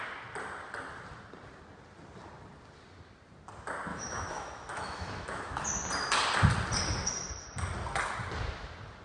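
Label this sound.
table tennis ball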